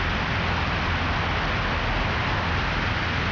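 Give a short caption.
Cessna 140A's engine running steadily in flight, with a newly fitted cylinder being broken in; a loud, unchanging rush of engine, propeller and wind noise with a low hum underneath.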